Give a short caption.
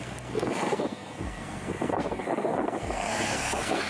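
KTM adventure motorcycles riding through a shallow stream crossing one after another. The engines rev up and fall back as each bike passes, with water splashing around the wheels.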